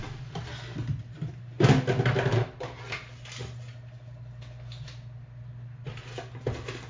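Rustling and clattering of a blue lidded canister being opened and its contents handled, with the loudest rustle about two seconds in and another stretch near the end, over a steady low hum.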